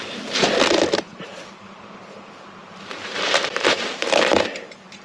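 Rustling and crinkling from a cloth rag and jacket sleeve rubbing close to the microphone, in three spells with quieter gaps, as the engine bay is reached into by hand.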